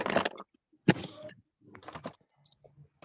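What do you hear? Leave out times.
Scattered, irregular clicks, taps and rustles from the participants' microphones on a video call, each cut off sharply into silence by the call's noise suppression.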